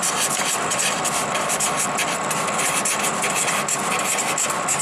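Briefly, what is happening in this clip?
Handwriting: a steady run of quick, irregular, scratchy pen strokes, as an equation is written out.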